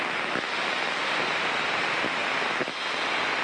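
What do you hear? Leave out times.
Steady hiss of radio static from the aircraft's communication radio, the interference that marks this flight's recording. It is broken by a few brief dropouts.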